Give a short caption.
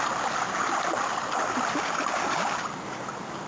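River otters.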